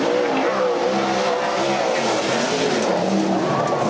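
Winged sprint car's V8 engine running hard on a dirt oval, its pitch rising and falling as the driver eases off and gets back on the throttle through the turn.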